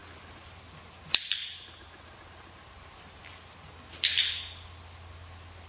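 A dog-training clicker clicked twice, about three seconds apart, each a sharp two-part click of press and release. Each click marks a correct pivot step by the dog.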